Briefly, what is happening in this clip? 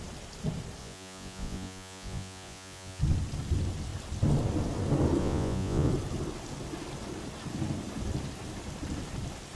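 Heavy rain falling steadily, with thunder.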